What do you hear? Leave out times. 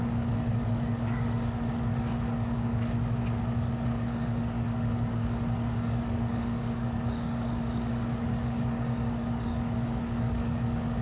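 Crickets chirping in the background: a steady, evenly repeating pulse of high notes.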